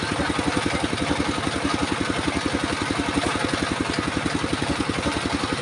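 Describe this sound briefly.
28 hp single-cylinder diesel engine running steadily under load, driving a portable circular sawmill that is ripping a log into boards.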